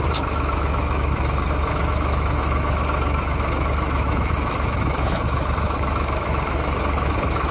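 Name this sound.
tractor engine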